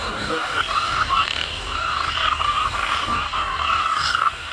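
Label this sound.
frog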